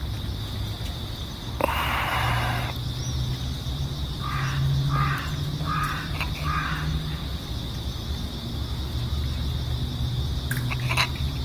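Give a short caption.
Crickets trilling steadily over a low steady hum.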